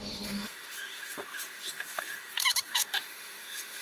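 Soldering iron melting solder and flux on the pins of a USB port to desolder it from a power bank module: faint scattered clicks, then a short burst of high, squeaky sizzling about two and a half seconds in.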